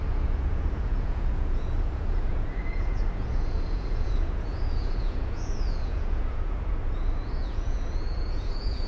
tea house, Shoseien, Kyoto - still
gardens sonority
tea house above still water
red pail, full of rain
it will start again soon enough
Kyōto-fu, Japan, 31 October